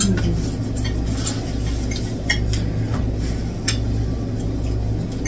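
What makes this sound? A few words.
cutlery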